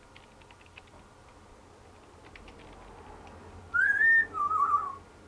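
African grey parrot whistling: a loud rising whistle a little over three and a half seconds in, then a shorter wavering whistle just after, preceded by a few faint clicks.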